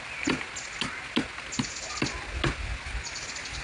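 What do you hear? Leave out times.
A blade chopping a thin bamboo stick into short pieces.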